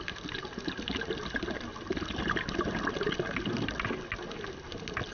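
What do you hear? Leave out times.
A scuba diver breathing through a regulator underwater, heard through the camera housing.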